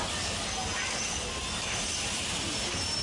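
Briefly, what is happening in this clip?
Bumper cars running on the ride's floor: a steady rumble and rattle of the moving cars, with a few faint knocks.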